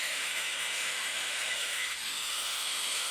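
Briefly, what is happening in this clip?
Handheld angle grinder grinding into the steel front crossmember of a Kia Cerato, a loud, steady hiss of disc on metal.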